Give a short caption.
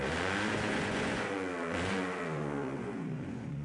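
Suzuki GSX-R150's single-cylinder engine revved up and down several times.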